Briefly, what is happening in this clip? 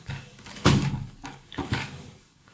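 Scattered clicks, taps and rustles.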